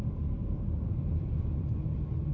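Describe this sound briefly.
Steady low road and engine rumble inside the cabin of a BMW X5M E70, its 4.4-litre twin-turbo V8 cruising on a snowy mountain road.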